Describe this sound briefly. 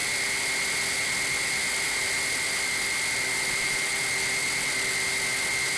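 Radio-controlled model airplane's motor and propeller running steadily in flight, heard from an onboard camera with wind rushing over the airframe. A constant high whine holds level throughout, over a steady rushing noise.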